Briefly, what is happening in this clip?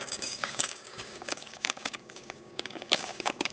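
Small gear items being handled and set down on a wooden tabletop: a scattered series of light clicks and taps.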